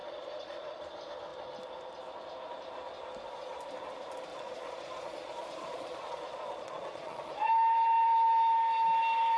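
A passing model freight train gives a steady running hum and rattle. About three-quarters of the way in, the model locomotive's sound system starts a loud, long, steady single-note horn blast.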